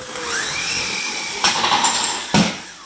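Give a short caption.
Flywheel friction motor of a Tonka Clutch Popper toy pickup whirring as the car is rubbed back and forth on a wooden floor, the whine rising in pitch as the flywheel spins up, with a few sharp knocks of the car against the floor.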